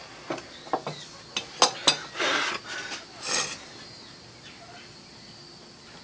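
Sharp metal clicks and clinks as a cordless drill is handled and a 1/8 in drill bit fitted. Two short rasping bursts come about two and a half and three and a half seconds in, as the drill's keyless chuck is twisted tight.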